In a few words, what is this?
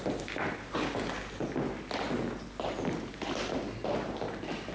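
footsteps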